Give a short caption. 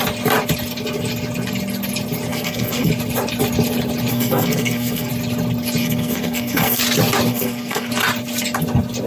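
Wax crayon scratching faintly on paper, with a few light clicks and taps as crayons are picked up and set down on the table.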